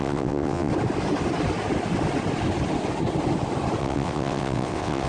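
Strong sea wind buffeting the microphone: a rough, gusty low rumble.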